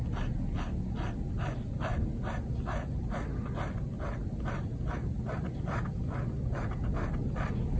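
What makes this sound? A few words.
pen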